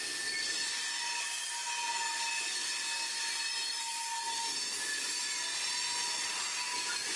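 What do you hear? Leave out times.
Loaded cement tank wagons of a freight train rolling past, their wheels squealing in several steady high tones over the rolling noise.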